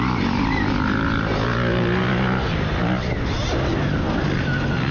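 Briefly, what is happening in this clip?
A Stark Varg electric dirt bike being ridden on a dirt motocross track.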